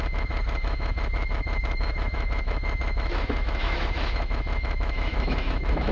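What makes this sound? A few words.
hum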